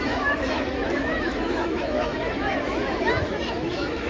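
Chatter of many children's voices at once, an overlapping babble in which no single speaker stands out.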